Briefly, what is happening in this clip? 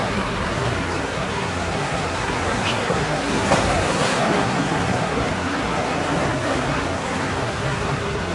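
Steady wash of waves and wind over the water, with the low hum of boat engines coming and going underneath.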